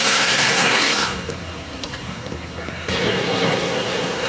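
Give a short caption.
Longboard urethane wheels sliding on asphalt as riders drift a corner.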